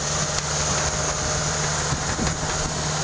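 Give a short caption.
Suzuki Samurai's engine running while the vehicle pushes a front-mounted snow plow.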